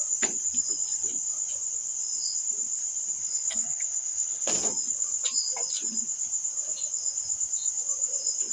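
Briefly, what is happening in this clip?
A cricket trilling continuously at a high, even pitch, with scattered soft knocks and scuffs underneath.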